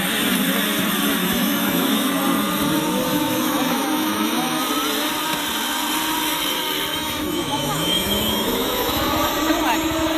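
Engines of radio-controlled model racing boats running at high revs: a loud, steady buzz with some rises and falls in pitch as the boats race across the water. Voices mix in.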